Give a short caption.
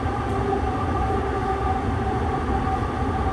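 JFK AirTrain car (Bombardier ART Mark II) running along its elevated guideway, heard from inside.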